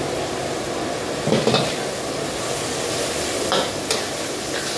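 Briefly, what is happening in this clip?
Pork and garlic sizzling in a hot carbon-steel wok as sauce goes in. A metal ladle scrapes and knocks against the wok while the meat is stir-fried.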